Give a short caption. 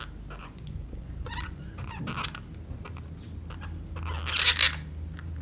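Orange-fronted parakeets making scattered small clicks and crunching sounds at their food and on the wire cage top.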